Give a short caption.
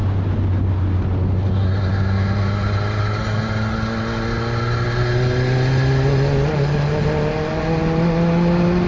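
Turbocharged four-cylinder engine of an MEV Exocet track car pulling hard, heard from its open cockpit over wind rush.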